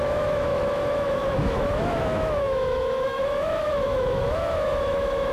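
Brushless motors of a small FPV quadcopter whining steadily, the pitch rising and dipping slightly a few times with the throttle, over a low rush of wind noise.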